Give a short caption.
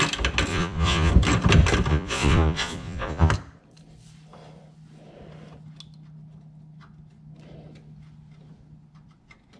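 Hand ratchet clicking rapidly as it runs out a bolt on the rear subframe mount bracket.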